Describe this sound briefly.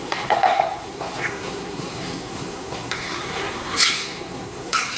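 Shortening being scooped and scraped into a metal measuring cup with a spoon: scattered scrapes, taps and a few short metallic clinks.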